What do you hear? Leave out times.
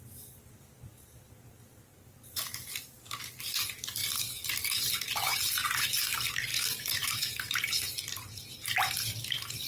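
Whisk beating milk, sugar and yeast in a glass bowl.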